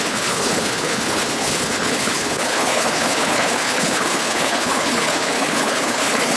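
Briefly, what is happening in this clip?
Stream water rushing steadily.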